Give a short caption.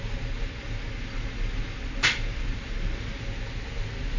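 Passenger train running, heard from inside the carriage.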